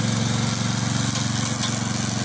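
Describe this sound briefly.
Engine of a tracked remote-control lawn mower running steadily under load while the mower cuts through tall dry grass.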